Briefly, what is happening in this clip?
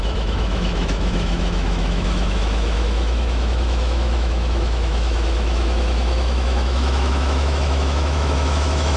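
International tractor engine running steadily as the tractor is driven.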